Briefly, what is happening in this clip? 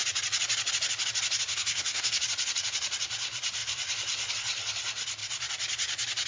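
Sandpaper rubbed by hand along the edges of pine boards to smooth them: scratchy back-and-forth strokes.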